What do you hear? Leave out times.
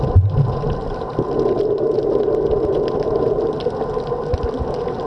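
Underwater sound picked up by a camera.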